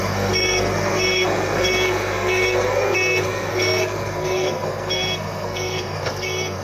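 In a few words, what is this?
backhoe loader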